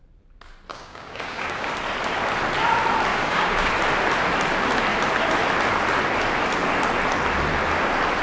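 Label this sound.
applause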